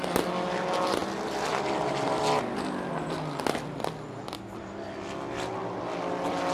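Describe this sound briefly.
A pack of GT race cars passing one after another, several engines overlapping, their pitch rising and falling through gear changes and lifts.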